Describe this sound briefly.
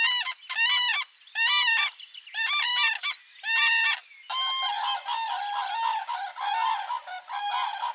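Common cranes calling.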